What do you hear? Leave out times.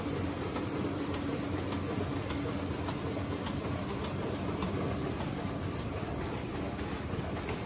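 Heidelberg SM 52-2 two-unit sheet-fed offset press running, a steady hiss with a fast mechanical clatter as sheets are fed through.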